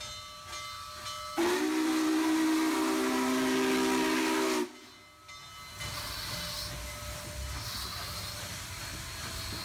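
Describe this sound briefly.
Union Pacific steam locomotive approaching and passing close by, its hiss and running noise growing steadily louder.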